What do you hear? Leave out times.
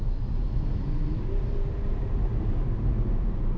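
Toyota GR Supra heard from inside the cabin under hard track driving. The engine note rises several times as the car accelerates, dropping back at each shift, over a heavy low rumble of road and wind noise.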